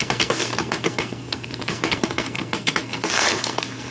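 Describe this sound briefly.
Keys of a new Genius keyboard being pressed in irregular clicks, mixed with crinkling of its plastic wrapping film as it is handled.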